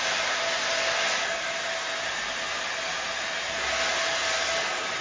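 Handheld electric heat gun blowing steadily, with a faint constant whine over the rush of air, as it heats a strip of thermoplastic carbon composite to soften it onto a plaster mold.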